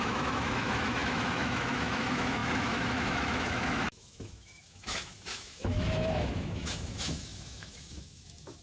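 Onions frying in butter in a covered cast iron skillet: a loud, steady sizzle that cuts off abruptly about four seconds in. After that, quieter sounds with a few short clicks and knocks.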